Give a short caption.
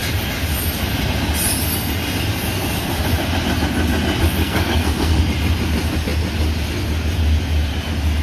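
Union Pacific double-stack intermodal train's container-laden well cars rolling past: a steady low rumble of steel wheels on rail, with scattered short clicks throughout.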